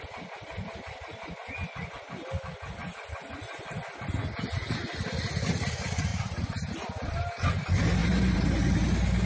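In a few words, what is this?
engine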